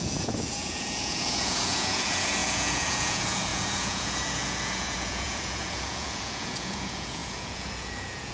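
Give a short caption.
A 2017 New Flyer XN40 Xcelsior city bus running on compressed natural gas, driving away after passing close, its engine rumble and road noise slowly growing fainter.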